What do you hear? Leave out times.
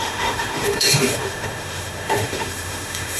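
A spatula stirring a thin cocoa, sugar, water and oil mixture in a small enamel saucepan, with a few light scrapes against the pan.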